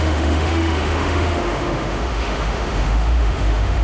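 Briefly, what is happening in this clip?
Diesel engine of an old bonneted tow truck running with a low, steady rumble as the truck creeps forward.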